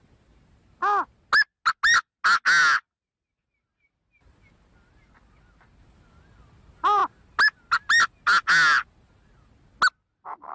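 Chinese francolin calling loudly, twice giving its phrase of about six quick harsh notes ending in a longer one. A single note and a lower, rougher call follow near the end.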